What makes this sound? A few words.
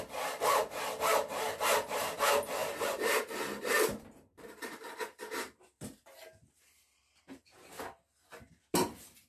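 handsaw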